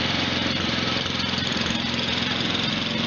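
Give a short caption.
1963 Wheel Horse 633 garden tractor engine running steadily while the tractor pushes snow with its front dozer blade.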